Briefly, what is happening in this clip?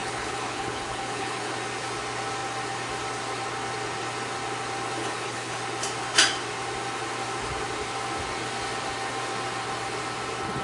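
Induction cooktop heating a covered wok of water: a steady hum from its cooling fan and coil.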